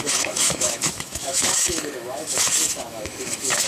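Magic: The Gathering cards being slid and flicked one after another through a hand-held stack close to the microphone, giving a series of short, crisp papery snaps.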